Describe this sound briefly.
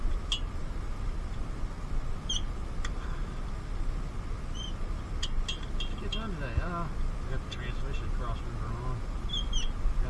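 Scattered light metallic clicks and clinks of a hand wrench working a bolt in a car's engine bay, over a steady faint hum.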